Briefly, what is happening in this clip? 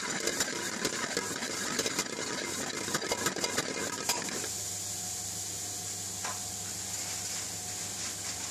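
Onions frying in hot oil in a steel pan, sizzling steadily, while a metal spoon stirs and scrapes against the pan with many sharp clicks. A low steady hum runs underneath in parts.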